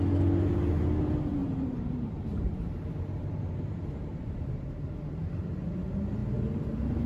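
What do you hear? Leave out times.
Bus engine and road rumble heard from inside the cabin.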